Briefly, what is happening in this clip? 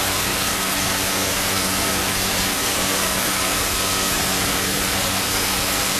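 Steady, even static hiss with faint constant hum tones under it, unchanging throughout.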